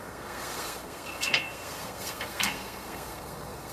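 Metal climbing hardware clinking about three times, light clicks with a brief metallic ring, as a sling is equalized between two anchor points.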